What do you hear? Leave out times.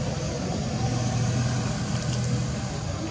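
Steady low engine hum, like a motor vehicle running nearby, with a few faint clicks over it.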